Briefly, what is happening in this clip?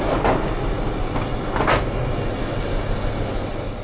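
Plastic water reservoir drawer of a Siemens iQ300 condenser tumble dryer being pulled out and handled.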